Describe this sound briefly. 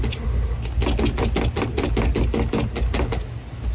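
Flat paintbrush tapped and dabbed rapidly against paper, bristles pattering in several quick runs of many small taps with short pauses between.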